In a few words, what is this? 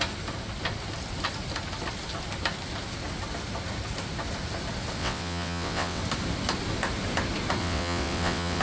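wrench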